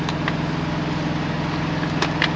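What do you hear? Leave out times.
Semi truck's diesel engine idling, a steady low hum heard inside the cab, with a few faint clicks over it.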